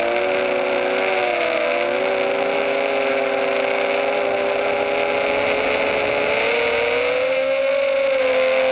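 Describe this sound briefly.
Electric motors and propellers of a Blackout Mini H quadcopter whining, picked up by its onboard camera, the pitch wandering up and down with the throttle.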